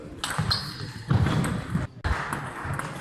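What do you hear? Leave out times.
A table tennis ball clicking off bats and the table during a rally, in sharp irregular clicks.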